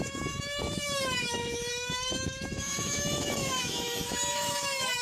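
Small two-stroke control-line combat model engines running flat out in a high-pitched whine. The pitch slowly rises and falls, with short clicks scattered through it.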